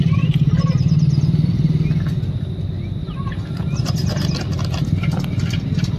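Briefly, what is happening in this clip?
Close handling of a small fish and hook: scattered clicks and rustles.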